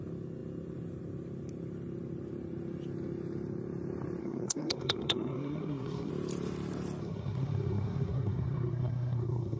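A small engine running steadily, a droning hum that swells slightly near the end. About halfway through, four sharp clicks follow one another quickly.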